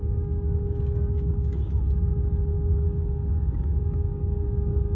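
Cabin noise of a jet airliner rolling out after landing: a deep steady rumble with a steady engine whine held at one pitch.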